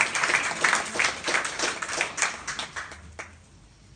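Audience applauding, the clapping thinning out and dying away about three seconds in.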